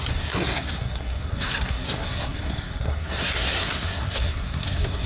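Dry leaf litter and branches crunching and rustling in irregular bursts as someone steps through them and handles dead branches, loudest about three seconds in. Under it, a steady low rumble of wind on the microphone.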